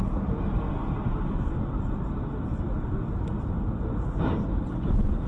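Steady, loud road and engine noise from inside a car driving along a highway, heard through a dashcam's microphone, with most of its weight in a low rumble.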